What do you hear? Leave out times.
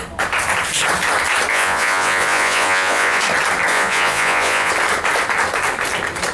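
Audience applauding.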